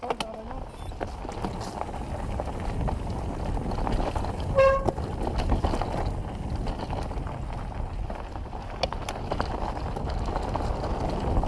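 Mountain bike riding over a rocky trail: steady tyre and wind rumble with scattered rattling clicks from the bike. About five seconds in there is a short honk-like squeal.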